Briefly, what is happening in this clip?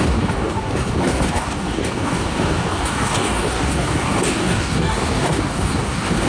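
Coaches of a passenger train running along the track, heard from a coach window.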